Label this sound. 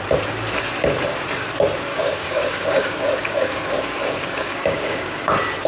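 stirring pan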